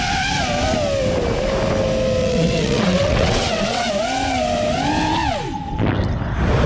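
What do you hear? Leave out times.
Brushless motors of a 6-inch FPV quadcopter (Emax 2306 2750kv on Gemfan 5146.6 props) whining in flight, their pitch rising and falling constantly with the throttle, over wind rush.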